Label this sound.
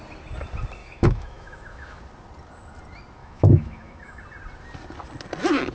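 knock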